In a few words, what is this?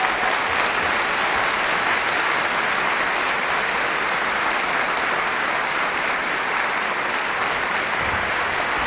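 applause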